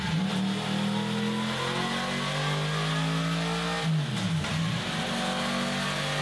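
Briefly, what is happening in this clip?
Yamaha MT-10's crossplane inline-four through a Scorpion Serket Taper exhaust, revving under load on a dyno.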